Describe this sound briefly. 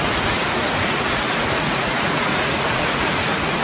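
Steady, even rushing of fast-flowing floodwater.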